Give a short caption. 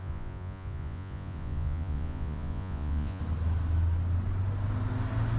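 Road traffic passing close by on a city street.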